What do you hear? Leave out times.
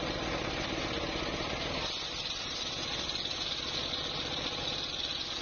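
Homemade circular sawmill (srekel) driven by a stationary engine, its blade ripping old mahogany slabs while the engine runs steadily.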